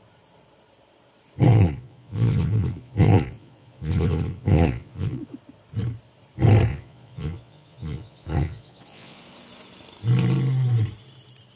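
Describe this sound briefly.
Male lions roaring: two bouts, each of a few long, deep roars that trail off into a string of shorter grunts.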